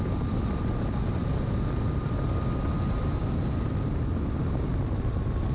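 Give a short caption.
Yamaha Tracer motorcycle ridden at a steady pace, heard from on board: wind rushing over the microphone with the engine's drone beneath it and a thin whine that wavers slightly in pitch.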